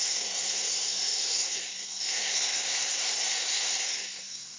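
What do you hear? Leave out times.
Electric drill with a 3/8-inch masonry bit drilling mounting holes into a brick wall.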